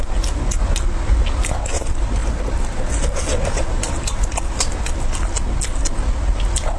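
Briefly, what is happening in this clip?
Close-miked chewing and wet mouth clicks of someone eating soft steamed buns, with a steady low rumble underneath.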